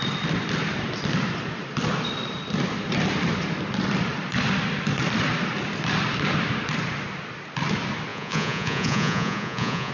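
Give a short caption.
Basketball dribbled on a hardwood gym floor: repeated, irregular bounces, with a few short high sneaker squeaks.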